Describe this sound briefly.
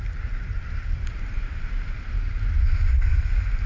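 Wind buffeting the microphone of a skier's action camera during a downhill run, a low rumble that swells in gusts, over a steady hiss of skis sliding on packed snow.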